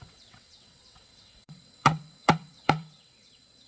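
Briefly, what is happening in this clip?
Machete chopping on thin sticks against a hollow bamboo tube.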